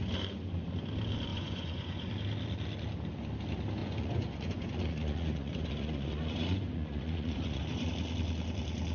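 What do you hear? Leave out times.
A car engine idling steadily close by, a low even hum, with people talking around it.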